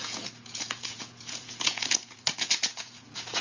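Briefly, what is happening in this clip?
Black plastic stretch wrap on a parcel crinkling and tearing as it is cut and pulled open, a rapid run of sharp crackles.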